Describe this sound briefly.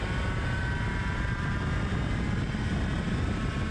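IAME KA100 100cc two-stroke kart engine running hard, its pitch climbing slowly as the kart accelerates down a straight.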